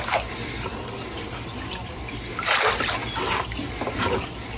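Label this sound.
splash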